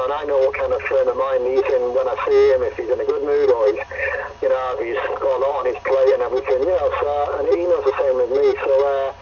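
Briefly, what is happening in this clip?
Continuous speech with a narrow, phone-like sound.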